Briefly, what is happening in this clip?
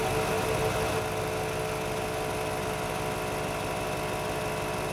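ARB single air compressor running steadily as it inflates a large off-road tyre, a continuous mechanical hum.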